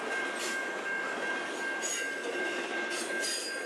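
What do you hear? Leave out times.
Double-stack container well cars of a freight train rolling past: steady wheel-on-rail noise with irregular sharp clicks and clanks from the wheels, over one steady high-pitched squeal, likely from wheel flanges.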